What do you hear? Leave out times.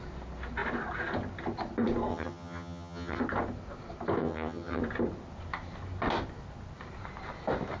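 Heavy 12 V gel batteries (MK Power 8G27) being set down and shifted into a mobility scooter's battery tray: a series of knocks and clunks.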